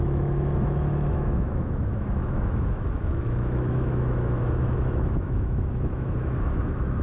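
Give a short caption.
Wind buffeting the microphone over the steady low rumble of a moving vehicle.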